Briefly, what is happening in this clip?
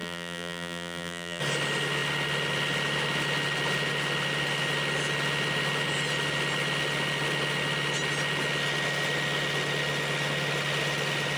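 Tractor engine running steadily to drive a tubewell turbine pump, with water gushing from the discharge pipe into a pool. The engine hum and the rush of water stay constant throughout.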